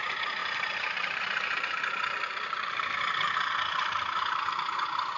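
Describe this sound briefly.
Model railway trains running along the track, a steady mechanical running noise from the motors and wheels on the rails.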